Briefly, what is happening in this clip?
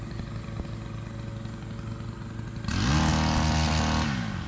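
Small two-stroke engine of a long-shafted handheld power tool idling.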